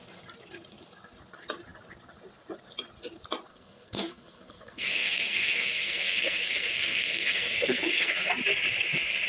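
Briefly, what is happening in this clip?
A spatula scraping and clicking against a metal karai as a shrimp-and-potato curry is stirred.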